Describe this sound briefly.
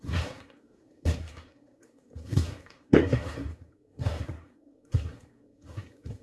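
Black high-heeled ankle boots stomping on smashed pumpkin pieces on a wooden floor.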